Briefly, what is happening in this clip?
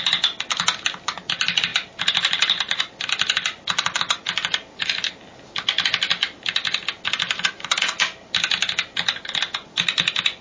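Roccat Vulcan TKL Pro keyboard with Titan Switch Optical linear switches.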